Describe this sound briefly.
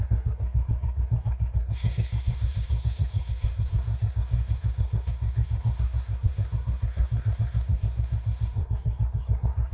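Royal Enfield Bullet's single-cylinder engine idling in first gear with a steady, rapid thump.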